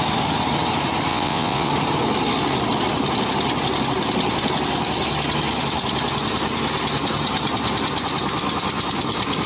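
Diesel engines of a Mahindra Arjun and an Eicher tractor running hard under load as the two pull against each other on a chain. A loud, steady drone that takes on a fast, even pulsing in the second half.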